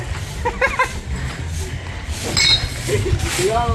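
Brief bursts of people's voices outdoors: short calls and laughter, the loudest one a bit past halfway, over a low background rumble.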